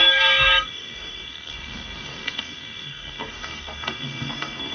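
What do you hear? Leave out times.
Clicks of Apple IIe keys being pressed.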